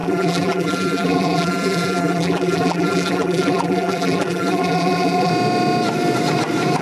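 12-ton Coal Iron Works hydraulic forging press running with a steady whine from its pump, the tone shifting slightly every second or so as the control lever is worked to close the drawing dies on a red-hot steel bar.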